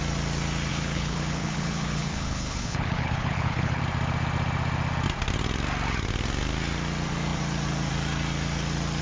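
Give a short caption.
Wood-Mizer LT15 band sawmill running, its engine held steady while the band blade saws through a cedar log.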